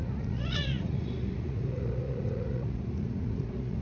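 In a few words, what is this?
cat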